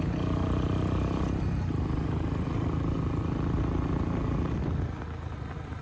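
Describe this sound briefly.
Royal Enfield Bullet's single-cylinder four-stroke engine running under way as the motorcycle is ridden along a road at steady speed.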